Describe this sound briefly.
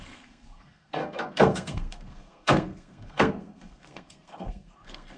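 A hand tool clicking and knocking against a washing machine's metal cabinet frame.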